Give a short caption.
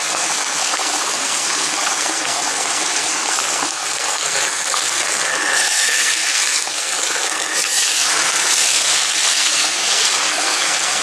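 Steady rushing of flowing water.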